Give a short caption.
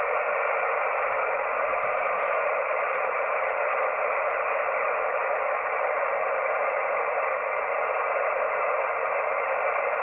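CB transceiver tuned to 27.565 MHz on upper sideband, its speaker giving a steady, loud hiss of band static. The hiss is held in a narrow voice-width band, and no station is coming through.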